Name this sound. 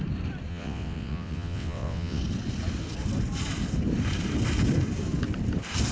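wind, skis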